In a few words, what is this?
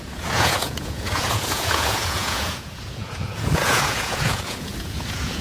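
skis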